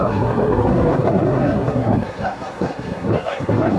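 Wind rumbling on the microphone of an open-air rugby pitch, with scattered distant shouts from players.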